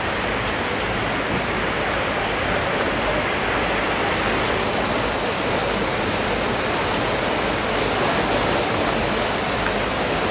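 Large audience applauding, the clapping dense and even, swelling up quickly at the start and holding steady. A brief high note is heard near the end.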